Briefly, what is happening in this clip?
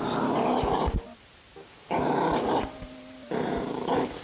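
A small Maltipoo dog growling in a run of rough bursts with short pauses while it grips a slipper in its mouth. This is a possessive growl: the dog is refusing to give the slipper up.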